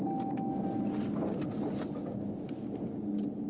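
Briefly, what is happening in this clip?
Road and engine noise of a patrol car driving at highway speed, as heard from its dash camera.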